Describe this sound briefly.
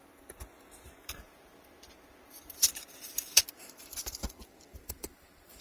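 Fingers and fingernails picking at thin packing tape on plastic-wrapped comic bags: quiet, irregular crinkles, scratches and sharp plastic clicks.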